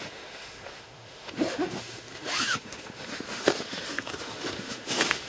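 Zipper on a fabric carry bag being pulled open in several short runs, with the bag's fabric rustling as it is handled.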